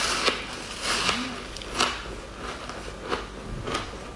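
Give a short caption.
Close-up biting and crunching of frosty pink frozen ice chunks.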